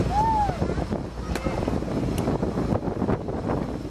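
Wind buffeting the microphone over the low rumble of a moving hayride wagon, with two brief sharp clicks in the middle and a short voice early on.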